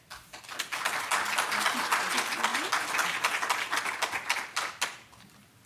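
Audience applauding, starting about half a second in and dying away about five seconds in.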